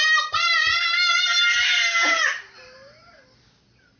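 A toddler shouting a long, high-pitched "ohhh", held for about two seconds after a few short calls, then falling quiet.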